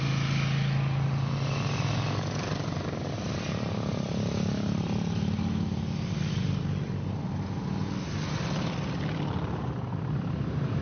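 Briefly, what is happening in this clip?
A procession of motorcycles riding past one after another, each engine rising and fading as it goes by, with a car passing among them.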